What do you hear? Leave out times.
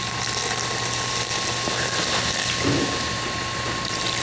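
Dr Pepper soda poured steadily from a plastic bottle into a plastic blender jar of food, a faint fizzing pour.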